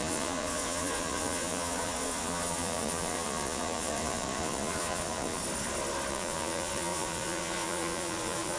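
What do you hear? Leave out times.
Light helicopter climbing away overhead: loud, steady rotor and engine noise.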